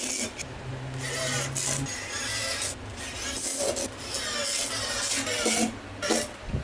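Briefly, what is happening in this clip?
A drill-driver driving screws into particleboard to fasten caster wheel mounting plates. It comes in a string of short grinding bursts with brief pauses between screws.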